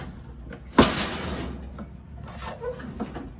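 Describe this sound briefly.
Metal work on a ride seat's lock.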